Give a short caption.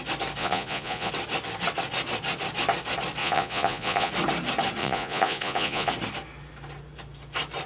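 A knife blade scraping scales off a fish in quick, repeated strokes, with a few short pauses.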